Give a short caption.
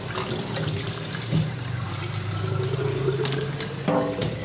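Tap water running into a sink as dishes are washed by hand, with several sharp clinks and knocks of dishes and utensils against each other.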